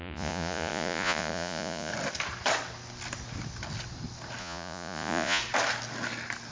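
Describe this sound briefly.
Skateboard wheels rolling on a concrete driveway, with several sharp clacks of the board snapping off the ground and landing as frontside 180s are tried.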